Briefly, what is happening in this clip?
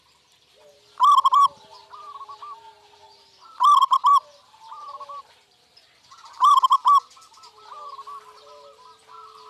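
Zebra dove (local perkutut) cooing.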